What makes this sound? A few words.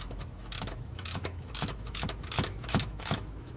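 ratchet wrench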